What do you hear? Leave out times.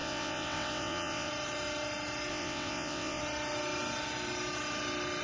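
Hydraulic pump motor of a vertical used-clothes baler running with a steady hum.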